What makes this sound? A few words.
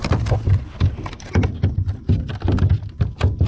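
boat hull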